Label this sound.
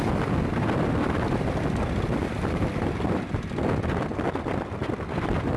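wind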